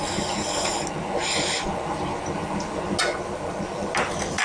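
A steady faint hiss with three short, sharp clicks in the second half, the last two close together and louder, like glass or dishware clinking.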